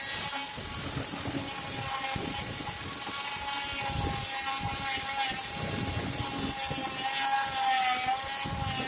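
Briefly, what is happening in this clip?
WORKPRO oscillating multi-tool switched on.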